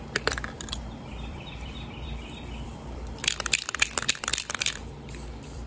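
A nearly empty Rust-Oleum Painter's Touch 2X gloss black spray can being shaken, its mixing ball rattling in a quick run of clicks for about a second and a half past the halfway point, after a few single clicks near the start.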